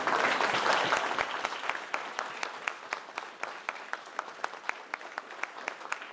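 Audience applause, dense at first and thinning out to scattered individual claps.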